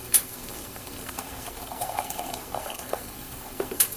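Hot water poured from a stainless steel kettle into a ceramic mug, a faint splashing fill, with a short tap just after the start.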